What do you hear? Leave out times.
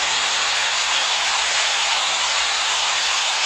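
Steady rush of whitewater rapids and a waterfall.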